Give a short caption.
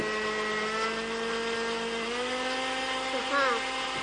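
A motor running with a steady pitched hum.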